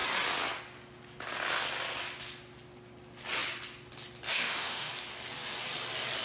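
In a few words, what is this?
plastic bag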